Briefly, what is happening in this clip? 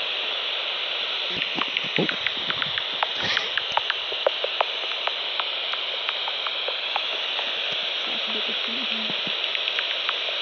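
Magenta Bat5 heterodyne bat detector output: a steady hiss with rapid trains of dry clicks, bat echolocation calls brought down to an audible pitch as bats pass.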